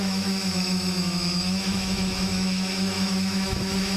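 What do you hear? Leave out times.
Multirotor drone carrying a GoPro.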